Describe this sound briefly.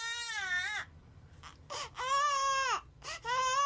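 Newborn baby crying.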